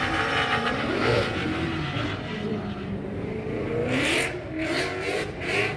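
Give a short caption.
A drift car's engine revving hard, its pitch repeatedly rising and falling as the driver works the throttle through the slides. Its tyres squeal as they spin and smoke.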